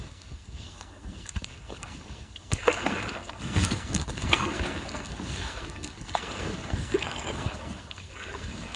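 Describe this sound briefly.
Kayak paddle strokes.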